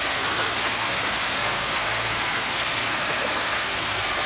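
Steady rain falling on the ground and surrounding surfaces: an even, unbroken hiss with faint individual drop ticks.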